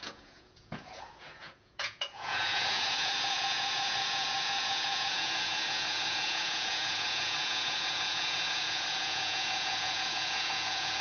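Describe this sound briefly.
A few clicks and knocks.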